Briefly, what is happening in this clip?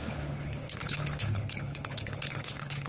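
Aerosol spray can hissing onto a painted canvas in a string of short bursts with brief breaks between them.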